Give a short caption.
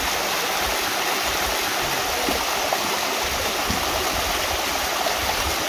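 Mountain stream rushing steadily over a small waterfall and rocky cascade.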